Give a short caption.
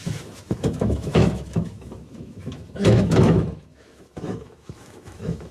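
Irregular clunks, knocks and scrapes of hands-on work under a truck: the fuel tank and its fittings being handled, and a body shifting on the floor.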